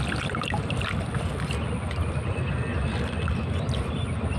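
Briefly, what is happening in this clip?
Shallow muddy water splashing and sloshing as a silicone pop-it toy is swished through it by hand.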